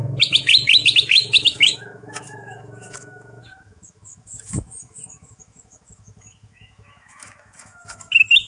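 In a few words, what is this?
bulbul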